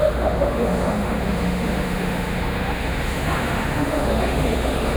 Jinan Rd., Zhongzheng Dist. - Student activism
Walking through the site in protest, People and students occupied the Legislature Yuan